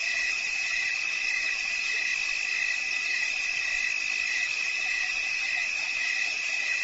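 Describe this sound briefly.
Night chorus of calling insects and frogs: a steady high trill.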